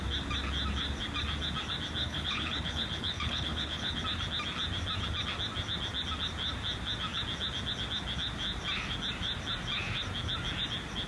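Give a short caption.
A chorus of frogs calling from a rice paddy at night, many short calls overlapping.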